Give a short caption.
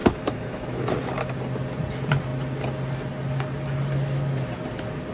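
Cardboard box being handled and opened by hand: soft rustling and scraping of the card, with a few sharp clicks.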